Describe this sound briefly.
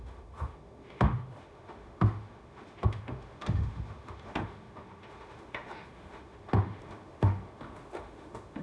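A basketball bouncing on hard ground as it is played.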